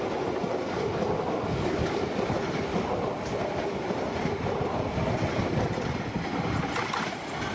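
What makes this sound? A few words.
train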